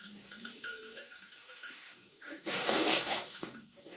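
Metal spatula scraping and stirring melted jaggery in an aluminium kadai, starting a little past halfway and going on in two strokes of scraping, with a faint sizzle.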